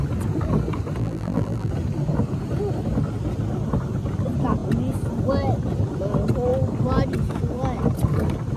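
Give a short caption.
Pedal boat's paddle wheel churning water steadily as it is pedalled, with wind on the microphone and faint, indistinct voices.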